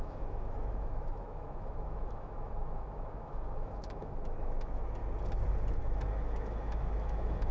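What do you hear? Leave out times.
Cabin noise inside a 2009 Jeep Wrangler 2.8 CRD turbodiesel on the move: a steady low rumble of road, wind and engine.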